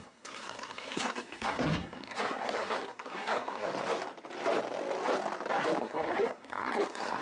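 Footsteps crunching in snow, about two steps a second, with a heavier low thump about two seconds in.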